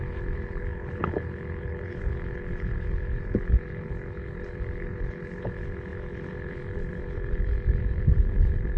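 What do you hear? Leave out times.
Wind buffeting the microphone in gusts, a low rumble that rises and falls, over a faint steady hum of several tones.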